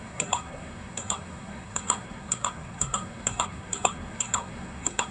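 A computer mouse button is clicked about ten times in an unhurried series, each click a quick double tick of press and release. A faint steady hum runs underneath.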